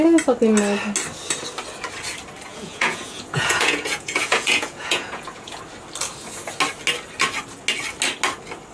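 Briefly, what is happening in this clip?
Forks and spoons clinking and scraping on plates as two people eat instant noodles, with slurping.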